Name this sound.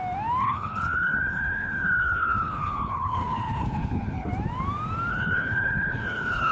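fire truck siren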